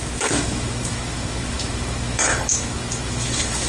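Three short clicks from a bottle of Oyin Hair Dew moisturizer as a little product is dispensed into the hand, the last two close together.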